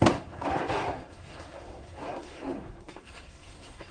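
A large plastic basin knocks sharply once just after the start, followed by about a second of water splashing, then a few softer sloshes and knocks.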